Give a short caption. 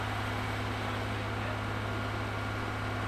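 The 1968 Atlas excavator's diesel engine running steadily.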